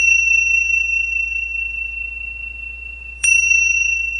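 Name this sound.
bell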